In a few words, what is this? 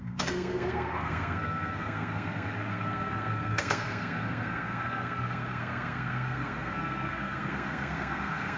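lathe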